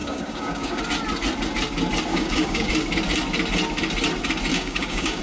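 Old machinery running with a steady rhythmic clatter, about three or four beats a second, over a low hum.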